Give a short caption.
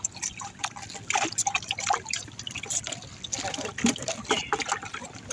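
Water splashing and dripping beside a small outrigger boat as a line of hooked fish is pulled from the sea and the fish are unhooked. Scattered small clicks run through it.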